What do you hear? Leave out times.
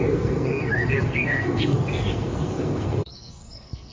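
Many small songbirds chirping and singing at once, their calls overlapping thickly over a steady background hiss.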